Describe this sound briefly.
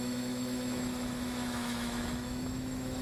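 Electric motors and propellers of a small multirotor drone, heard from its own onboard camera: a loud, steady buzzing hum whose pitch wavers.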